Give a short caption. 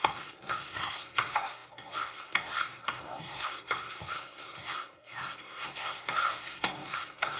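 Green coffee beans rattling and scraping against a frying pan as they are stirred without pause with a spoon, early in a stovetop pan roast before the beans have browned. A dense, irregular scratchy clatter of many small clicks.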